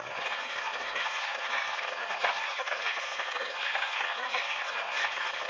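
Cordless drill drilling out the rivet that holds a pickup's tailgate strap, the bit grinding steadily through the rivet head to free the old strap.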